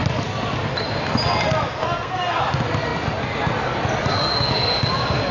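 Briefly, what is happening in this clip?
Basketball game sounds in a gym: continuous overlapping chatter and shouts from spectators and players, with a basketball bouncing on the hardwood floor and occasional short squeaks.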